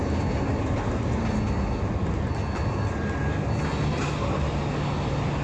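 Alexander Dennis Enviro500 MMC double-decker bus under way, heard from inside the cabin: a steady drone of engine and road rumble. A steady low hum comes in about three seconds in.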